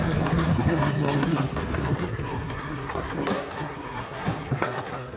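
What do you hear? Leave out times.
Steam traction engine and steam roller running.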